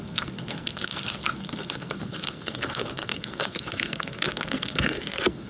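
Plastic twist-end hard-candy wrapper crinkling as it is handled, with irregular crackles that grow thicker in the second half.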